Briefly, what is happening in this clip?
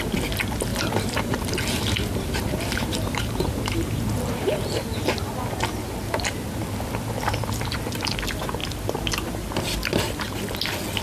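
Close-miked mouth sounds of a person chewing a handful of rice mixed with dal and curry, with many small wet clicks and smacks, along with fingers squishing rice.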